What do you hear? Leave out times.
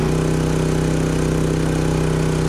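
Champion 3400 dual-fuel inverter generator's single-cylinder engine running steadily on propane, out of eco mode.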